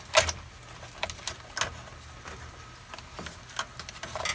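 Slotted wooden spatula stirring crab pieces in a stainless steel pot of coconut-milk stew: scattered knocks and clatters of crab shell and spatula against the pot, the loudest about half a second in, over a steady low hum.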